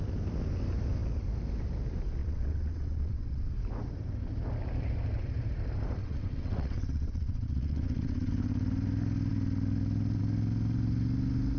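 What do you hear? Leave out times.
Ducati motorcycle engine running under way, its note steady at speed, with wind rushing over the microphone.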